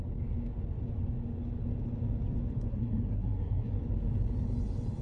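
Car driving at steady speed, heard from inside the moving car: a steady low rumble of engine and road noise with a faint steady hum.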